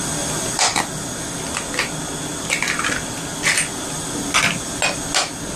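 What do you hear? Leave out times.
Four chicken eggs cracked one after another into a plastic measuring jug: scattered sharp taps and cracks of eggshell.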